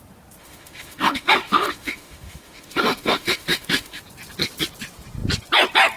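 Havanese puppy barking and yipping in short rapid bursts, starting about a second in and loudest near the end.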